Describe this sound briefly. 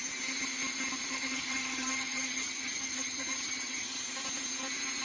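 Handheld rotary tool running with a small bit against a clamped brass piece: a steady motor whine over a hiss.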